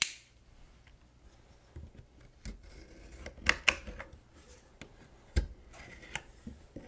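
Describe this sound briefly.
A knife tip cutting open a rigid clear plastic blister pack on its cardboard backing card: irregular sharp clicks and cracks of the plastic with scraping between them.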